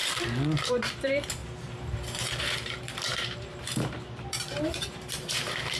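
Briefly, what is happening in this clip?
Metal spoon scraping and clinking against an aluminium pan as cooked crabs in sauce are scooped out, in a run of irregular sharp clinks.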